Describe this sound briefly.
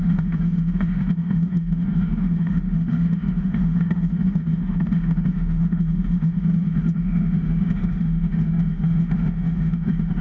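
Steel runners of a DN iceboat skating fast over clear lake ice, heard through the hull from a camera on the bow: a loud, steady low drone with a rushing hiss over it.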